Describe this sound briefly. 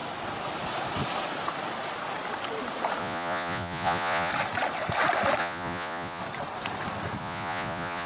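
Sea lions splashing as they play and chase in shallow water, over steady wash of surf among rocks and wind on the microphone.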